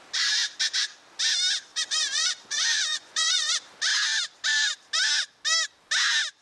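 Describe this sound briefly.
Hand-blown 'super squawker' predator call sounded in runs of loud, harsh squawks with short pauses between runs.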